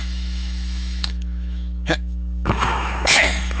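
A single loud sneeze about three seconds in, building briefly before the burst, over a steady electrical hum.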